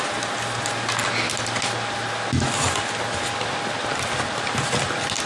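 Plastic back case of a Samsung Q1 Ultra Premium UMPC being pressed and snapped back on by hand: scattered faint clicks and one louder click a little under two and a half seconds in, as the case's pressure clips catch.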